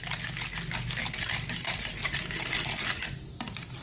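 Wire whisk beating a thick yogurt-and-cream mixture in a plastic bowl: quick rhythmic clicking and tapping of the wires against the bowl, easing off briefly about three seconds in.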